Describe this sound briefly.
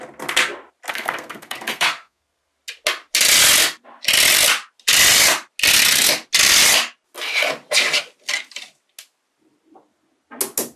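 Small magnetic balls clicking and clacking together in quick clusters of sharp snaps as rows and sheets of them are pressed and laid against each other.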